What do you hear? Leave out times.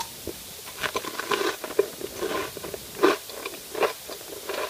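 Close-miked biting and chewing of a Pukupuku Tai, a fish-shaped wafer filled with airy chocolate.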